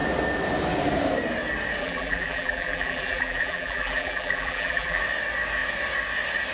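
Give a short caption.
InterCity 225 express train (Mark 4 coaches) running past at speed.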